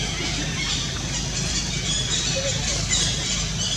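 Steady outdoor background: a constant low hum with faint, scattered high-pitched chirps.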